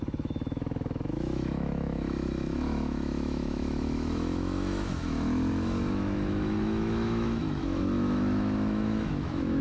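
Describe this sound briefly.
Dirt bike engine running while riding, its pitch climbing and dropping again and again as it accelerates, changes gear and eases off.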